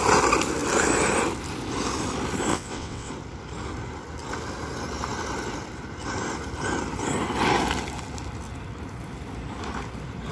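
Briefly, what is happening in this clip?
Brushless-motor RC truck drifting on gravel.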